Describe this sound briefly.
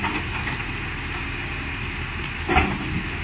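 Kobelco hydraulic excavator's diesel engine running steadily while it digs, growing louder in several surges as the arm and bucket work under load.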